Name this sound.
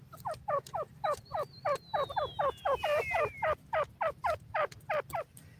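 francolin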